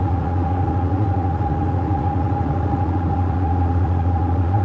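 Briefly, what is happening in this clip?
Steady drone of a Diamond DA42's twin engines and propellers heard inside the cockpit: a deep even hum with a steady higher tone over it, unchanging at a constant power setting.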